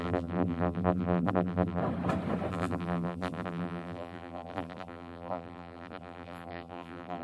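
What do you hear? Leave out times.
Electric vehicle winch running under load, a whirring motor with a fast, even rattle, as it pulls a rolled-over SUV back upright.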